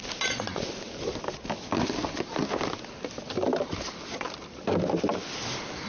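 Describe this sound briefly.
Hands rummaging through bags and gear.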